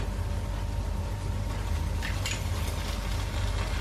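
Steady low hum and faint hiss of the pan of sautéed chili-garlic paste on the stove, with a few soft clicks of a metal spoon against a small ceramic bowl as chili sauce is scooped into the pan.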